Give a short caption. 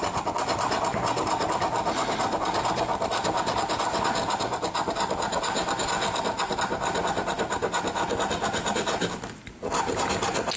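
A large coin scraping the latex coating off a scratch-off lottery ticket in long runs of rapid rasping strokes.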